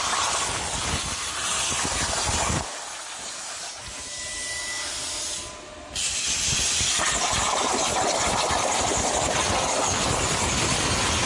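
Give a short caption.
Titanium Cut 45 plasma cutter torch on a CNC table cutting 3/8-inch hardened steel at full output: a steady loud hiss of the plasma arc and air.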